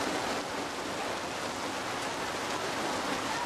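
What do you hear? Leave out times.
A steady, even hiss like heavy rain, with faint voices under it.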